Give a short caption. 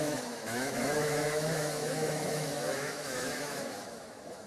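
Several motoball motorcycles revving hard as they jostle at close quarters, the engine pitch rising and falling again and again.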